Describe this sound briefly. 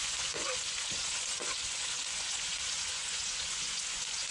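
Chopped onion sizzling steadily in hot oil in a wok-style pan, with a metal spoon clinking and scraping against the pan now and then as it is stirred.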